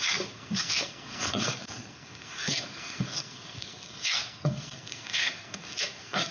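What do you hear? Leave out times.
Broad knife spreading air-drying plasterboard compound over a painted wall and patch.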